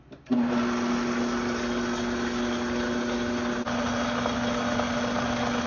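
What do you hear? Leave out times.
Scattered clicks and knocks as the lid is fitted onto a Vitamix blender container.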